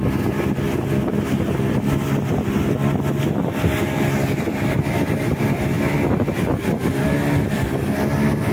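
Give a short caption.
A boat's engine running steadily under way.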